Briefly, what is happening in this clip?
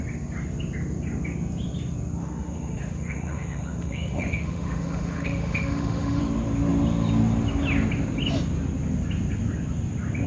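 Outdoor ambience.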